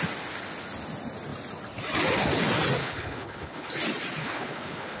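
Small waves breaking and washing up a sandy beach in foam, the surf swelling and fading in surges, the loudest about two seconds in and a weaker one near four seconds.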